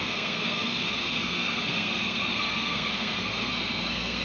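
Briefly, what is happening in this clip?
ITX-Saemaeul electric multiple-unit train arriving and running along the platform.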